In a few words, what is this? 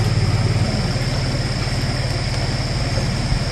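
insects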